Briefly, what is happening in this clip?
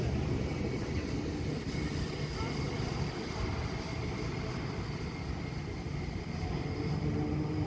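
Vintage red single-deck electric train (the heritage F1 set) approaching and passing close by.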